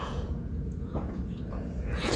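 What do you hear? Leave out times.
Close-miked mouth noises of eating cheesy chicken enchilada.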